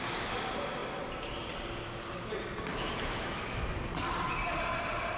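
Badminton play: rackets hitting shuttlecocks in short sharp strikes, about one a second, with shoes squeaking on the court mats and voices in the background.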